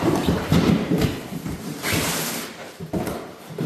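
Rummaging in a cardboard box of metal frame parts: packaging rustling and parts scraping and knocking against each other and the cardboard. It dies down to a few clicks near the end.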